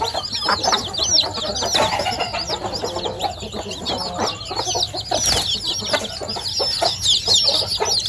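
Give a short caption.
A brood of week-old chicks peeping without pause, many quick high cheeps overlapping.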